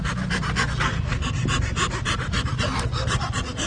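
Hand fretsaw cutting lettering out of a thin plate of gáo vàng (yellow) wood: a fast, even run of short rasping strokes, several a second.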